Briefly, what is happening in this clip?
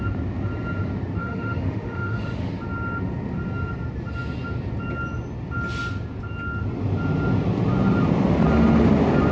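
Autocar ACX front-loader garbage truck with an Amrep body.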